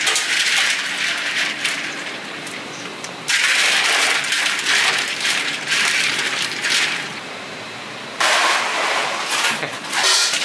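Water splashing in a stainless steel sink and bowl as plastic bags of hot sauce are pressed down into it to chill, the plastic crinkling, in spells that start suddenly. Near the end, ice cubes clatter as they are tipped into the bowl.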